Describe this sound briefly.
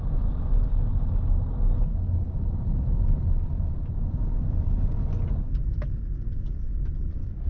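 Steady low rumble of a double-decker coach on the move, heard from inside its upper deck.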